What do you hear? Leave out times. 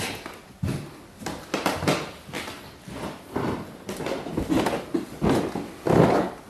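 Footsteps on a wooden floor.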